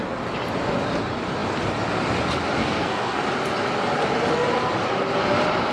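Steady road-traffic noise, with a vehicle's faint engine tone rising slowly in pitch through the middle.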